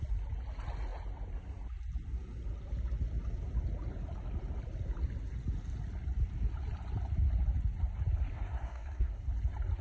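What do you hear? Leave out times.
Water rushing and splashing along the hull of a Neris folding kayak under sail, with wind buffeting the microphone as a low, uneven rumble.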